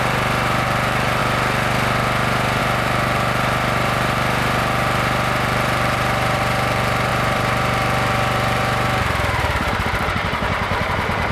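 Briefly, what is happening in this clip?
A John Deere 180 lawn tractor's engine running just after a cold start. It holds a steady fast speed.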